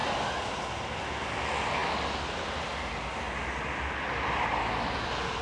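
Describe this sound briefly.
Heavy diesel articulated lorries, among them Volvo tractor units, passing close one after another: a deep engine drone with tyre and road noise that swells and fades with each truck.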